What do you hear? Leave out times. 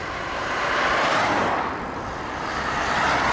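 Traffic passing on the road beside a moving bicycle.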